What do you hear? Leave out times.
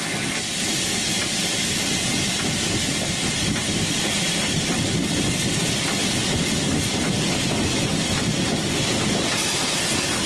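L&YR Class 27 0-6-0 steam locomotive No. 52322 moving slowly with its coaches: a steady hiss of steam escaping around its cylinders, with the wheels clicking over the rail joints.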